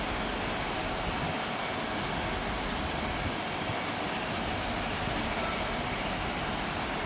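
Steady hum of city traffic, an even noise with no single vehicle standing out.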